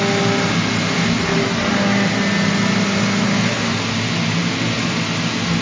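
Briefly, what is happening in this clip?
Combimaster round-insert milling cutter roughing 42CrMo4 alloy steel: a steady, even machining noise of the spinning cutter in the cut, with a low hum and short faint tones that come and go.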